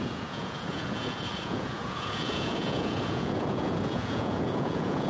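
Steady low rumble of wind buffeting an outdoor microphone, with no speech over it.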